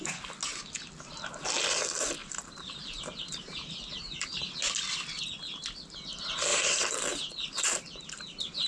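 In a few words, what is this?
bird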